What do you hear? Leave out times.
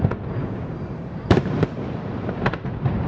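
Fireworks display: aerial shells bursting one after another at irregular intervals, sharp bangs over a continuous rumble.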